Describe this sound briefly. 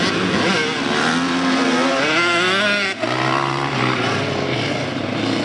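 Dirt bike engines revving up and down as the motorcycles race by, the pitch climbing and falling with each twist of the throttle.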